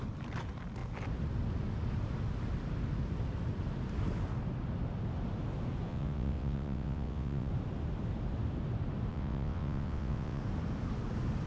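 Steady, loud rushing of water spilling over a dam.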